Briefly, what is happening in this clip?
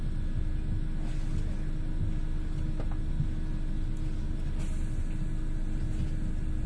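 Inside a Scania L94 city bus with its DC9 five-cylinder diesel: the engine runs throughout.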